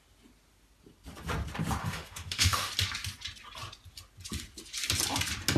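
A French bulldog scrambling after a laser dot, starting about a second in: paws and claws scrabbling and thumping on the wooden floor and carpet, mixed with the dog's own huffing noises, in irregular bursts.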